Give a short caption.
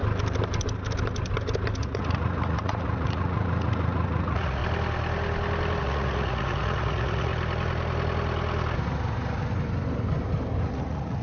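Diesel engine of a Case backhoe loader running steadily, a loud low drone whose tone shifts a few times.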